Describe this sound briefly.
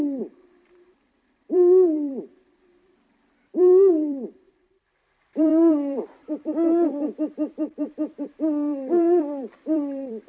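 Eurasian eagle-owl calling.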